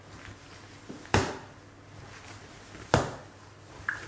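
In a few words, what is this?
dough slapping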